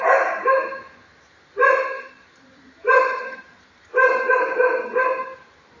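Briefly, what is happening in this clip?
Dog barking over and over in quick runs of a few barks, with short pauses between runs, in a shelter kennel.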